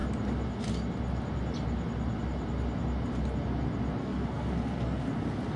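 Steady low background rumble with a faint click about a second in.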